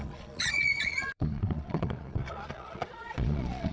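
Stunt scooter clattering on skatepark ramps: sharp knocks and clacks of the deck and wheels striking and rolling on the ramp surface. A short, high-pitched squeal comes about a second in, then the sound cuts off abruptly before the clatter resumes.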